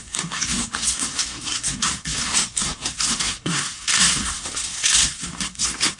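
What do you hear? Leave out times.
Clear slime loaded with sequins and confetti being squeezed and kneaded by hand: a dense, irregular run of wet clicks and crackles.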